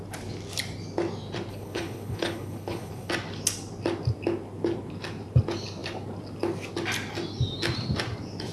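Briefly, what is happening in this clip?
A person chewing raw tomato close to the microphone.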